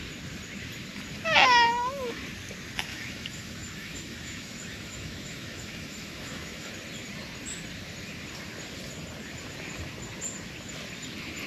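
Brown tabby cat giving one short meow about one and a half seconds in, dipping and then rising in pitch, over faint steady outdoor background noise.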